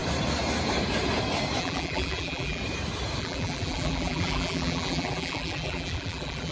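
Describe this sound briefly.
Diesel freight locomotive passing close by.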